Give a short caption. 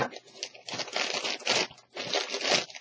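Clear plastic bag crinkling and rustling as it is opened and plastic model kit sprues are pulled out of it.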